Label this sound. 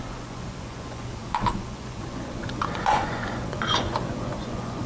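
ratchet wrench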